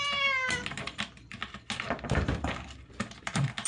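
A cat meows once, a call of about a second that falls in pitch. It is followed by a quick run of clicks and taps, the loudest near the end.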